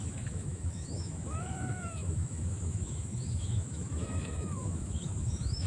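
A goat bleating twice: two drawn-out cries that rise and fall in pitch, a couple of seconds apart, over a steady low background rumble.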